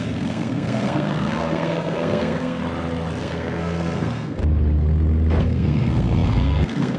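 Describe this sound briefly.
Several front-wheel-drive demolition derby cars' engines revving hard and rising and falling in pitch all at once.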